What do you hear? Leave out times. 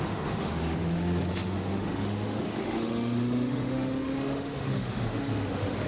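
Car driving on a wet road, heard from inside: a steady hiss of tyres on wet tarmac with engine hum underneath.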